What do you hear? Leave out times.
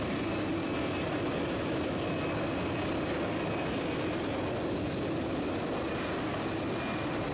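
Airbus A320 jet engines running at power as the airliner moves along the runway: a steady, loud rushing noise with thin whining tones over it, slowly fading.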